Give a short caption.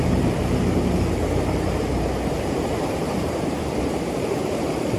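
Shallow mountain stream rushing over rocks, a steady wash of water.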